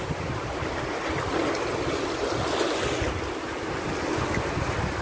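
Small sea waves washing over a rocky shoreline, with wind buffeting the microphone.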